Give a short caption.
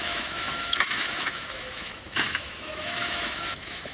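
Dry branches and brushwood rustling and crackling as they are handled and gathered, with scattered sharp twig snaps.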